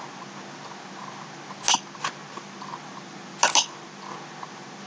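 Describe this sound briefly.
Computer mouse clicking: about half a dozen short, sharp clicks at irregular intervals, two of them coming as quick double clicks, over faint room tone.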